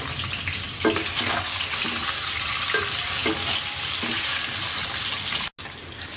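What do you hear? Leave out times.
Peeled hard-boiled eggs frying in hot oil in a non-stick karai: a steady sizzle, with a wooden spatula knocking and scraping on the pan now and then as the eggs are turned.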